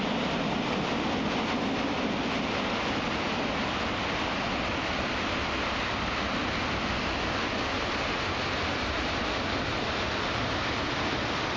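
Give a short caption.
Steady, even rushing of water and wind at the edge of shallow water over rippled sand.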